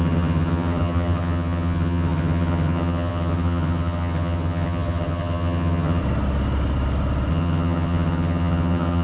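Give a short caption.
Two-seat light aircraft's piston engine and propeller droning steadily in flight, heard from inside the cockpit.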